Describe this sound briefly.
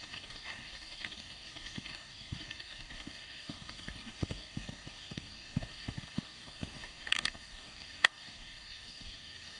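Cantering horse's hoofbeats on arena sand.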